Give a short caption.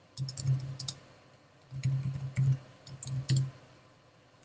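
Typing on a computer keyboard: rapid keystroke clicks in three short bursts, with brief pauses between them.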